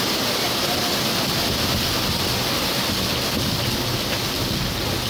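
Maltese ground fireworks (nar tal-art): spinning pyrotechnic wheels and spark fountains burning, a loud, steady hiss of sparks with faint crackling.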